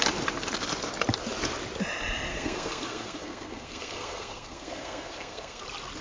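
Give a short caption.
Water lapping and splashing as a steady wash of noise.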